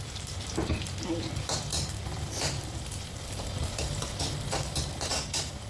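Sliced onions being stirred in oil in a nonstick wok with a metal slotted spoon: the spoon clicks and scrapes against the pan again and again over the sizzle of the onions frying, the oil having just got hot enough to sizzle.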